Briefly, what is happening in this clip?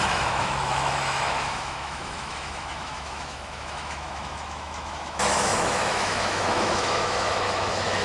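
Hail pelting down.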